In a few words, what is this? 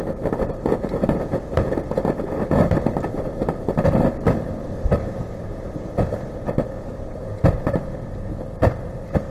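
fireworks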